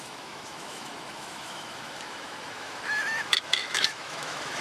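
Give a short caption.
Macaque monkeys screaming.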